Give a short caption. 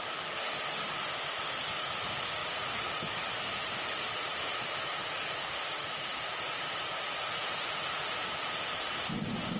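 Heavy rain pouring steadily onto wet paving: a dense, even hiss.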